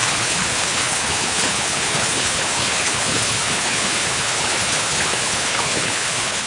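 Steady rain falling, an even hiss that fades out near the end.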